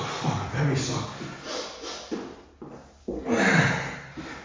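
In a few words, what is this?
heavy breathing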